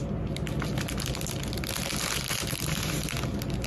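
Clear plastic packaging of a diamond painting kit's drill bags crinkling as it is handled and turned over in the hands, a run of small crackles that is busiest about halfway through.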